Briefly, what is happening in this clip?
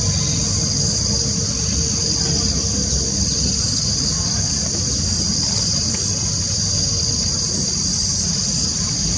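Steady, high chorus of field insects such as crickets, buzzing without pause over a low background rumble.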